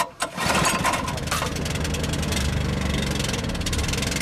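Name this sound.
boat engine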